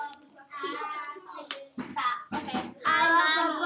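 Children's voices talking over one another, loudest about three seconds in, with a few knocks and taps from handling plastic cups around two seconds in.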